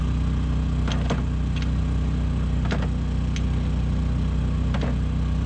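A small motor running with a steady low drone, with a few sharp clicks about a second in, near the middle and about five seconds in.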